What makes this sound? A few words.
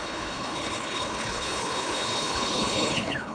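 ducted fan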